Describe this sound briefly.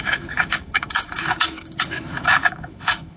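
Handling noise of a 3D-printed plastic card case being worked by hand.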